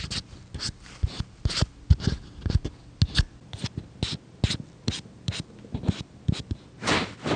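Handling noise from a Rode wireless clip-on mic transmitter: fingertips tap, scratch and rub on its body, picked up by its own built-in mic as a string of soft, irregular taps and scrapes, with a longer rub near the end.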